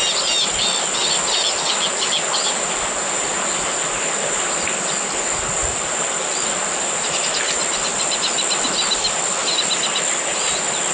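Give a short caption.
Evening insect chorus: a steady high-pitched drone from many insects.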